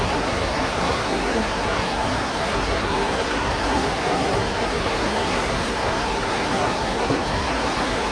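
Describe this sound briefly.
Steady rush of water and air past a moving sightseeing boat, with a faint steady hum underneath.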